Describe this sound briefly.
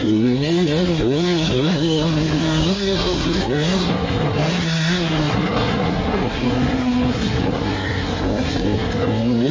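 Dirt bike engine heard close up from the bike itself, revving hard. Its pitch climbs and drops back in repeated sweeps as the throttle opens and closes.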